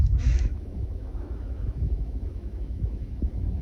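Handling noise from a handheld phone camera being moved about a room: a low rumble with scattered soft thumps, and a brief rustle just after the start.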